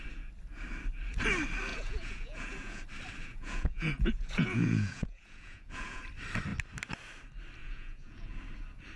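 Gasps and short voice exclamations from small children and an adult in a swimming pool, with water splashing and sloshing around them.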